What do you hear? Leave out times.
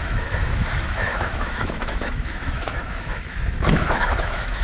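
Mountain bike riding down a rough downhill trail: continuous rolling noise with a low rumble, and frequent knocks and rattles from the bike over the ground.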